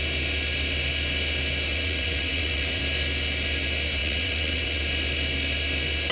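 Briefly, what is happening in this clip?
Conner CP3360 3.5-inch SCSI hard drive (four platters, 4500 rpm) under a benchmark.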